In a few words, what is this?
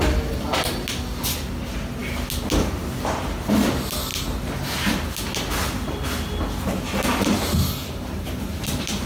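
remote control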